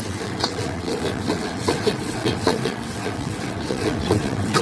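Metal wok ladle clanking and scraping against a wok as rice noodles are stir-fried, about two strikes a second, over the steady rush of a high-powered gas wok burner.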